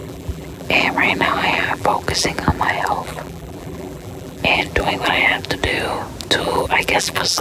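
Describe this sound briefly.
Close-miked whispered talking in two stretches.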